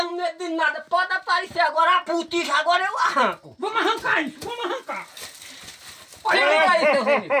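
Men's voices talking excitedly, with a louder shout near the end.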